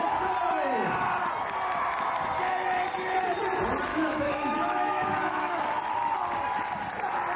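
Large crowd cheering and shouting, with clapping, many voices overlapping.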